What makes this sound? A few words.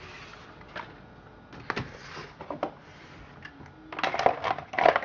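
chainsaw cover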